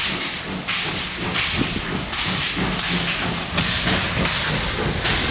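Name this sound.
steam locomotive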